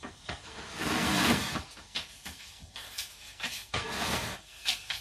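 Household cleaning and handling noises: scattered light knocks and clicks, with two longer swishing sounds, the first about a second in and a shorter one about four seconds in.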